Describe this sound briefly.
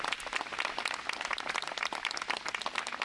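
Crowd of guests applauding: many hands clapping in a dense, steady patter.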